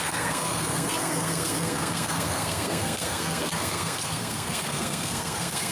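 Roadside street ambience: a steady hiss with a low vehicle engine hum that comes and goes, and light footsteps on pavement about twice a second.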